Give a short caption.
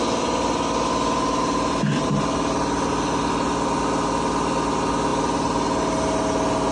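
Paul OTT S40 edge-banding machine's electric motors running: a steady machine whine made of several steady tones that comes on abruptly.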